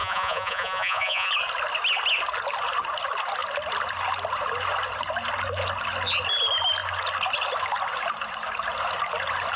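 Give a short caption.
Steady rush of running water.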